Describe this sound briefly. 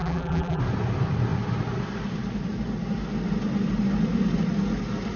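Automatic tunnel car wash heard from inside the car: water jets and cloth wash strips hit the body and windows, making a loud, steady noise.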